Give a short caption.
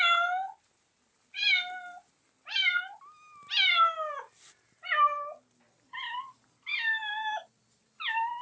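Kittens meowing over and over.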